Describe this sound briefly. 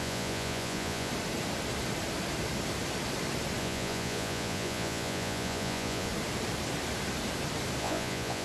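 Small waterfall pouring through a stone weir into a pool: a steady, unbroken rush of falling water.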